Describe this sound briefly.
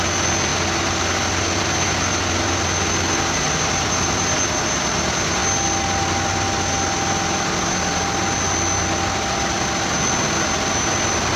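Ship engine-room machinery running: a loud, steady din of diesel engines and auxiliary machinery, with a constant high whine over it.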